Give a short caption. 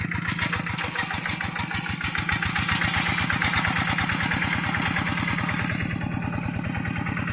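Kubota RD65 single-cylinder diesel engine of a Quick G600 two-wheel hand tractor running with a fast, even beat while it pulls a moldboard plough through wet paddy soil.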